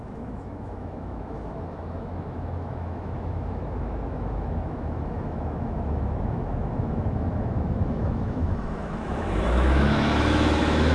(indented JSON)
{
  "title": "Berlin: Vermessungspunkt Friedelstraße / Maybachufer - Klangvermessung Kreuzkölln ::: 28.03.2012 ::: 00:29",
  "date": "2012-03-28 00:29:00",
  "latitude": "52.49",
  "longitude": "13.43",
  "altitude": "39",
  "timezone": "Europe/Berlin"
}